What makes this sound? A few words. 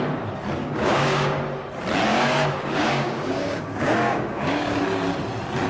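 monster truck engine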